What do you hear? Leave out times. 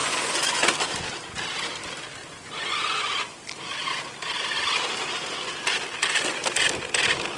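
Sanzuan V Max Turbo 4WD RC car running on gritty asphalt.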